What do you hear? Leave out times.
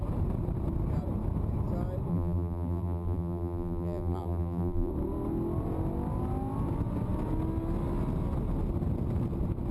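Lamborghini V10 engine heard from inside the cabin at track speed, over steady road and wind noise.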